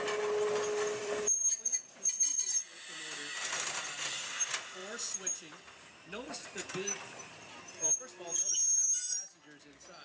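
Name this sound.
electric locomotive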